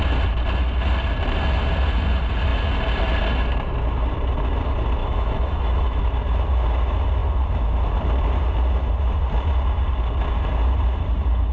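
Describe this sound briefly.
Motorcycle running along a city road, its engine mixed with strong wind and road noise.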